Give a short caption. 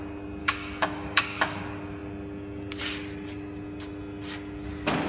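Collet BFF100 horizontal boring machine running, its drive giving a steady hum with a few fixed pitches.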